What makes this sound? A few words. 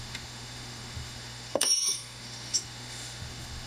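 wrench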